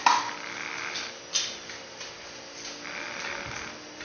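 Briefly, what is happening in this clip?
Small candy wrappers crinkling and rustling as they are unwrapped by hand.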